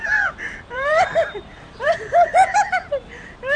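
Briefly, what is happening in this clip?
Person laughing in short, high-pitched bursts with pauses between them.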